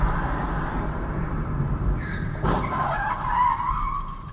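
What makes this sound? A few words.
car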